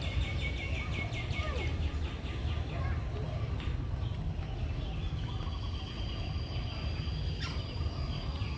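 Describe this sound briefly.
A crowd of small birds chirping and twittering, the calls coming in busy runs.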